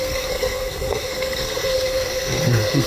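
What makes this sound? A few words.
pig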